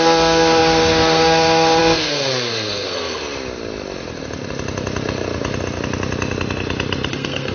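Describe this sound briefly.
Mitsubishi T200 two-stroke engine on a gas-powered earth auger, revved up from idle with a quick blip.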